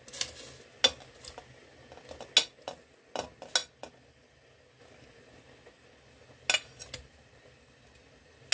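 Metal spoon scraping and clinking against a plate as sliced tomatoes are pushed off into a pot: sharp, separate clinks at irregular intervals, the loudest about half a second in.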